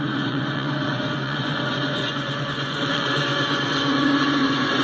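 CSX diesel freight locomotives passing close by at the head of an intermodal train: a steady engine drone and rumble that grows louder about three to four seconds in as the lead unit goes by.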